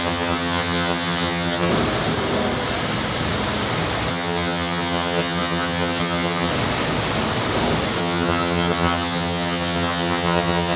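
Steady rushing of a ferry's wake, the water churned white by the propellers, with a low engine hum underneath.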